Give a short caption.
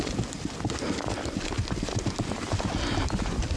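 Hoofbeats of Hucul horses walking on a grassy dirt track: an uneven run of soft clops from several horses at once.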